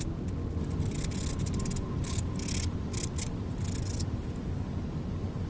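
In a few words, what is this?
nail buffer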